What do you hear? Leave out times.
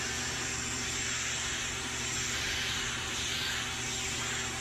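Eureka canister vacuum cleaner running steadily while its hose nozzle is drawn over a dog's coat, a constant motor hum under a rush of air.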